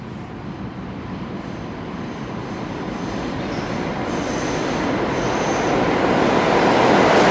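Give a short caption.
Kawasaki R142A subway train running through the station without stopping.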